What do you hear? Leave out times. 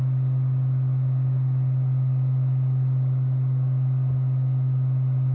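Hot air rework station running, blowing onto an iPhone 5S board to reflow a replacement U2 chip.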